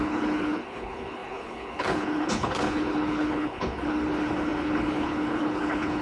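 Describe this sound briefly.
Canon printer's internal motors running in stretches that stop and start, as it works through its initial setup adjustments.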